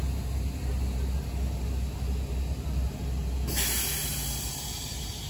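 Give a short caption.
RER B MI79 electric train standing at the platform: a low rumble.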